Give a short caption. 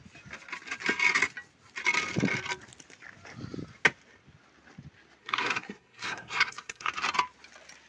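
Large ceramic tiles scraping and rubbing against a cinder-block wall and each other as they are handled, in several short bouts.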